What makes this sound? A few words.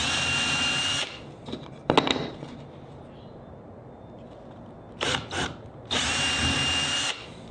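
cordless drill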